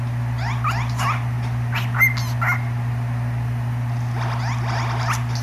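Cockatiel chirping: a few short chirps about half a second in, a brief whistled note midway, then a quick run of chirps near the end, over a steady low hum.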